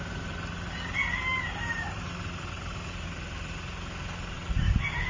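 A rooster crowing twice, once about half a second in and again near the end. A brief low thump comes just before the second crow.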